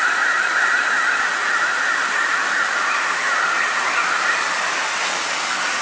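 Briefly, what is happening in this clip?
Heavy rain and floodwater rushing down a city street make a steady hiss.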